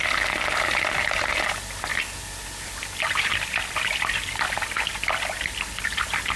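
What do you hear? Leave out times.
Water pouring from a water cooler's spigot into a hat on the floor.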